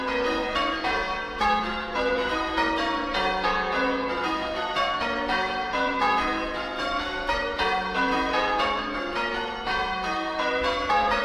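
Church bells ringing changes: a quick, even run of strikes, one bell after another, the notes overlapping as they ring on.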